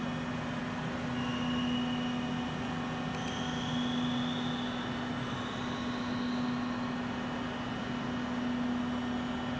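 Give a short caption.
Steady low mechanical hum, with faint high whistling tones that glide upward now and then.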